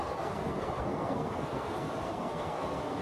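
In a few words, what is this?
passenger train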